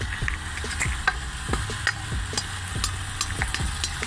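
Marinated oxtails and chopped vegetables sizzling as they land in a hot cast-iron Dutch oven: a steady hiss broken by irregular sharp pops and clicks.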